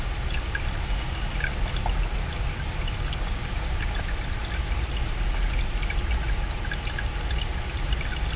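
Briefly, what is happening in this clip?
Shallow stream of water running and splashing between rocks in a steady flow, with scattered small drips and plinks.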